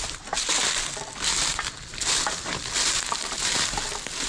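Footsteps crunching through dry leaf litter on a forest floor, a crackling step roughly every three quarters of a second at a walking pace.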